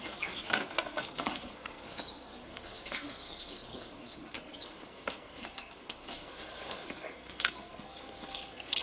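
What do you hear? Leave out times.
Wire cage trap clinking and rattling as a slatted restraining comb is worked between its bars around a trapped badger.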